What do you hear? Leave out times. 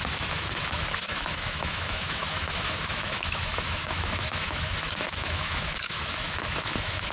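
Light rain falling: a steady hiss with irregular sharp ticks of drops striking close by.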